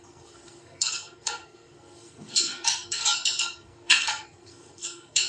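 A metal spanner clinking against the nut on a toilet cistern's mounting bolt as the nut is turned and tightened: about ten sharp metallic clicks, several in quick succession near the middle.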